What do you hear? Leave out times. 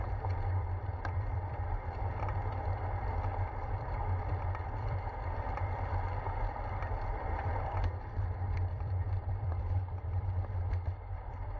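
Steady wind rumble and road noise from a bicycle rolling over wet pavement, picked up by a handlebar-mounted GoPro, with a few small knocks from bumps in the road.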